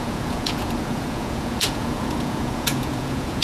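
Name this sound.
tool handling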